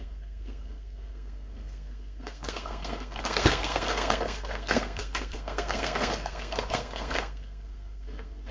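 Plastic packaging crinkling and rustling for about five seconds, starting around two and a half seconds in, as a snack packet is handled.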